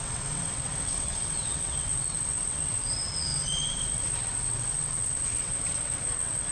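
Steady background noise: a low rumble with a constant high-pitched whine, and a few short faint chirps scattered through it.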